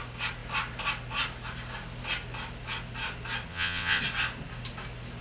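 A stirring stick scraping around a mixing cup in repeated short strokes, about three a second, as filler is stirred into runny epoxy to thicken it to a paste. A faint steady hum runs underneath.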